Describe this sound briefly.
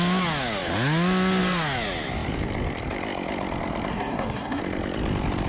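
Gas chainsaw run up to full throttle in two bursts.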